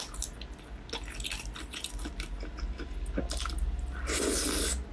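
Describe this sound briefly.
Close-miked chewing and biting of fried dough stick (youtiao), wet mouth clicks with crisp crunches.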